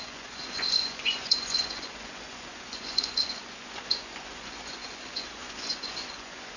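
Two puppies wrestling, their collar tags jingling in short, irregular bursts as they tussle, over a quiet background.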